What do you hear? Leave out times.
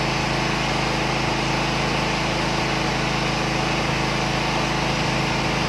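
Steady low hum and hiss of room noise, unchanging throughout.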